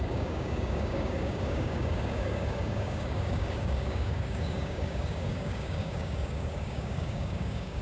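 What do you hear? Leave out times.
Diesel-hauled passenger train running away along the track, its rumble slowly fading as it draws off, over a steady rush of irrigation water.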